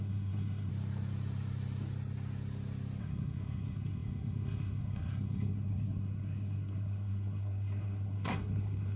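Steady low engine hum, typical of a farm loader's diesel idling, with one sharp knock near the end.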